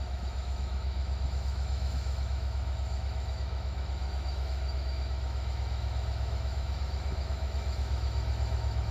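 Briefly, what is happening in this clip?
Diesel locomotive of an express train pulling out and passing: a deep engine drone with a steady high whine.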